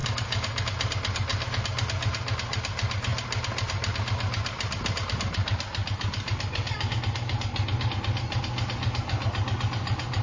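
An engine idling steadily with an even, fast beat.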